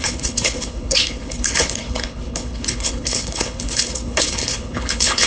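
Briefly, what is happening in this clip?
Foil trading-card booster-pack wrappers and cards being handled.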